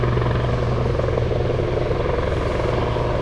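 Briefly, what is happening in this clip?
Steady low mechanical drone made of several held low hum tones, swelling and easing slowly over the half minute.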